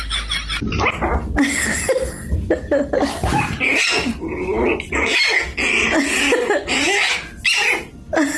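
Dogs barking, growling and yipping in short, uneven calls, stopping abruptly near the end.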